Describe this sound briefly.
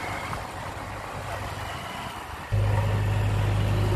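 JCB 3DX backhoe loader's diesel engine running steadily as the machine drives, a low, even hum.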